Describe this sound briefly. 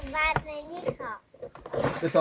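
People talking, a child's voice among them, in untranscribed speech. Three sharp single knocks fall between the stretches of talk: a long-handled shovel striking stony ground.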